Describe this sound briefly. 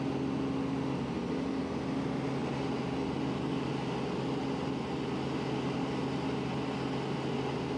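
Helicopter engine and rotor noise heard from inside the cockpit: a steady, loud drone with an even low hum during takeoff and climb-out.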